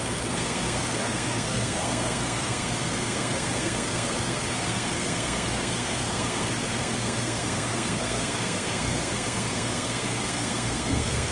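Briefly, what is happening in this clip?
Steady background noise of a large factory hall: an even hiss with a few faint steady hum tones and no distinct events.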